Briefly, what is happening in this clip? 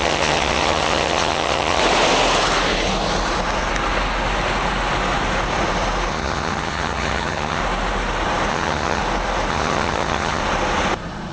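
Rushing floodwater: a steady wash of moving water as an SUV ploughs through water flowing over a road.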